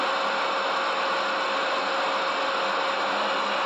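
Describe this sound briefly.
Radio receiver tuned to 27.340 MHz in the CB band, giving a loud, steady rush of static and interference with a constant whistle-like tone running through it. The uploader asks whether the interference is China Radio International.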